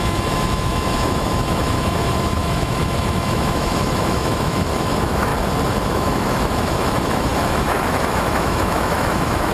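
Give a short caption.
Electric brushless outrunner motor (Himax 3516-1350) turning an APC 9x6e propeller on a Skywalker FPV plane in flight, picked up by a camera on the plane: a steady motor whine under loud wind rush on the microphone.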